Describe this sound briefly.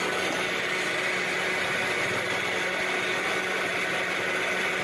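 Electric countertop blender motor running steadily, blending mango juice.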